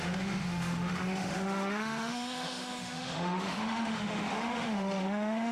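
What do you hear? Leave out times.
Race-prepared Lada saloon's engine revving up and down repeatedly as it is driven hard through tight corners, with tyre squeal as the car slides sideways.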